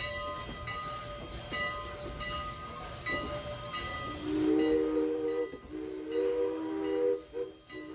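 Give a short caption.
Steam train under way: steady steam hiss with a regular rhythmic beat of exhaust and wheels.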